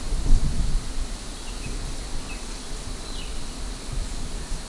Soundscapes > Nature
A field recording in a forest in the early morning, crickets and birds can be heard, as well as a chainsaw or other machine far in the distance
crickets, field-recording, insects, morning, nature, night